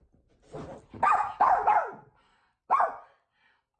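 Small dog barking in play-wrestling: a soft bark just under a second in, two loud barks close together, then a single bark about three seconds in.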